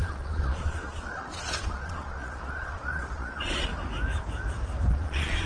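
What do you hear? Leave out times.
Birds calling outdoors.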